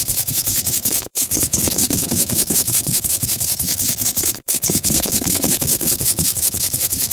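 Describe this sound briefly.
Scribbling sound of colouring on paper: fast, scratchy back-and-forth strokes.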